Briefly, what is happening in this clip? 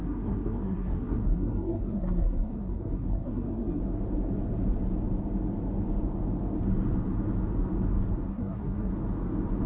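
Steady low road rumble of a car cruising along an expressway.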